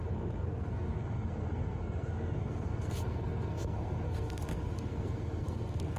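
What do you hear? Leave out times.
Highway coach's diesel engine idling with a steady low rumble, heard from inside the cabin, with a few faint clicks and rattles.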